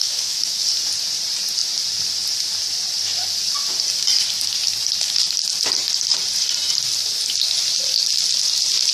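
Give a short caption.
Onion pakoras deep-frying in hot oil in a wok.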